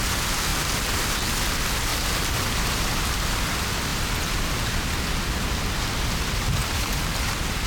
in a field of maize ... pre-amped mics in a SASS ... distant bird calls from carrion crow ... red-legged partridge ... the maize plants are dessicated and dead ... the plants are you used as cover for game birds ... pheasant ... red-legged partridge ... in the next few weeks the crop will be ploughed in ...